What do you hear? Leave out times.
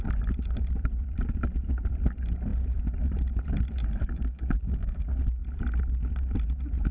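Mountain bike ride on a dirt forest trail heard through an action camera: loud steady wind buffeting and tyre rumble, with frequent small rattles and knocks from the bike over rough ground.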